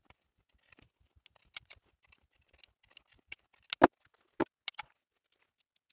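Pinking shears and small scissors snipping through fabric in scattered, irregular cuts, the loudest a little after three and a half seconds in.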